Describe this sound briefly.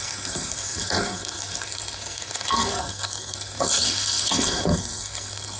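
Beef liver frying in oil in a wok, sizzling steadily, while a metal spatula scrapes and knocks against the wok as it is stirred.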